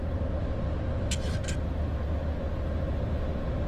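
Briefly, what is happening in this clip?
Steady flight-deck noise of a Boeing 737-800 in its initial climb after takeoff: a continuous airflow and engine rumble with a low hum.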